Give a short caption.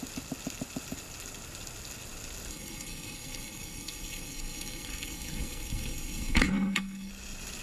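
Underwater sound on a spearfishing dive.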